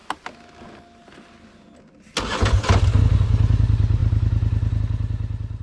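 Polaris ATV engine starting: a couple of light clicks, then a little over two seconds in the engine catches abruptly and runs with a steady rhythmic beat, fading out near the end.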